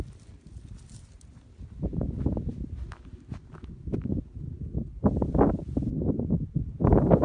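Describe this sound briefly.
Footsteps on a gravel track, a steady run of short crunching steps.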